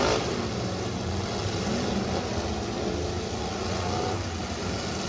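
Demolition derby cars' engines running together, with one rev rising in pitch about half a second in.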